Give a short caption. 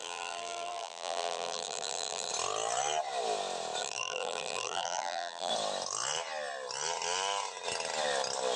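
A large two-stroke chainsaw ripping lengthwise along a long log.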